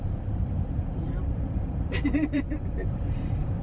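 Steady low rumble of a van's engine and road noise heard from inside the cab while driving, with a short laugh about halfway through.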